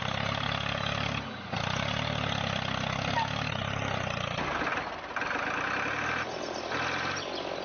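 A DIY mini tractor's small engine running steadily. About halfway through, a higher-pitched whine joins in, coming and going in short spells.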